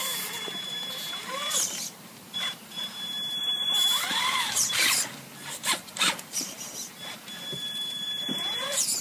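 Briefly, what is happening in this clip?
Traxxas Summit RC rock crawler's electric drive giving a high, steady whine that breaks off now and then as it crawls slowly over wooden boards.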